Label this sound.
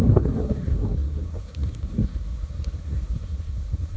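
wind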